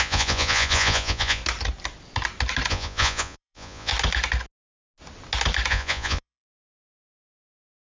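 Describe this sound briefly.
Computer keyboard typing in several bursts of rapid key clicks, separated by dead silence.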